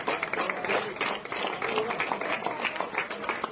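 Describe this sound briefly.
A crowd of people clapping their hands, many quick, uneven claps running together without a break.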